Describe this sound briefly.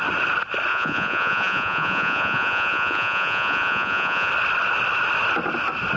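Choppy water sloshing and gurgling against the side of a small boat, over a steady high-pitched hum.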